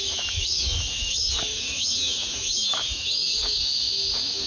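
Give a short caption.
A cicada singing.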